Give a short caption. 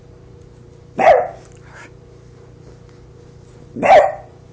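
Small dog barking.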